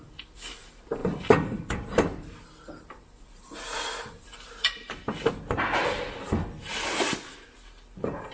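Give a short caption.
Metal clanking and scraping as a semi truck's driveline is worked up onto the rear axle's input yoke.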